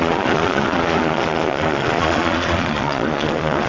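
Steady city ambience: a continuous wash of traffic-like noise with a low hum underneath and no single event standing out.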